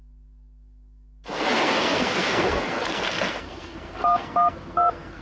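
Three short keypad beeps from a GSM mobile phone, dialling 1-1-2, the emergency number, the third beep a little higher than the first two. Before them comes a loud rush of noise lasting about two seconds.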